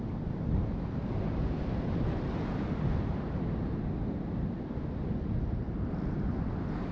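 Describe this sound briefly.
Ocean surf breaking and washing up over the sand in a steady rush that swells and eases, with wind buffeting the microphone.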